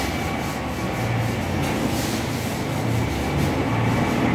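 A whiteboard eraser rubbing back and forth across a whiteboard, wiping off writing in repeated strokes.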